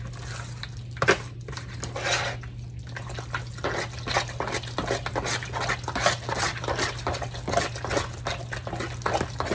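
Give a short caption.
Thick ground beef, Rotel and queso dip being stirred in a plastic bowl.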